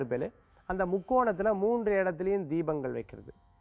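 A man's voice speaking, in two stretches with a brief pause about half a second in and a longer pause near the end.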